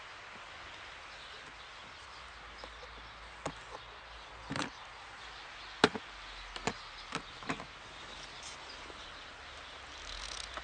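Sharp clicks and clatters of a plastic pet carrier's wire door being unlatched and lifted off, about half a dozen over a few seconds with the loudest near the middle, over a steady faint outdoor hiss.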